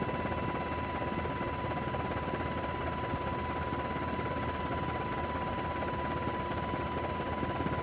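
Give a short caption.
Steady whirring of an aircraft's rotors and engine with a constant high whine, heard from aboard the aircraft.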